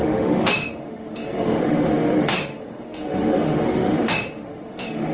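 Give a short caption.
Hand hammer striking hot steel on an anvil, forging a cross-pein hammer head held in tongs.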